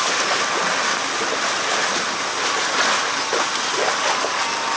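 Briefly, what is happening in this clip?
Wind buffeting the microphone over choppy harbour water slapping against the hulls of moored boats, steady throughout with small crackles.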